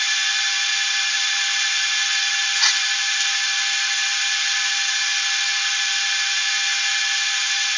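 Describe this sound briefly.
TIG welding arc burning steadily: an even hiss with several steady high-pitched whining tones, and a few faint ticks.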